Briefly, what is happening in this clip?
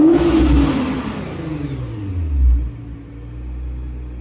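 2008 Nissan R35 GT-R's twin-turbo VR38DETT V6, fitted with straight pipes in place of the first catalytic converters and running the stock mufflers, blipped several times in quick succession.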